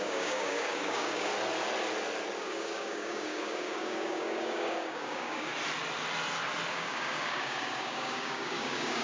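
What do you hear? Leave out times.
A pack of IMCA Northern SportMod dirt-track race cars running together at speed, their V8 engines loud and continuous, pitch rising and falling as they rev on and off the throttle.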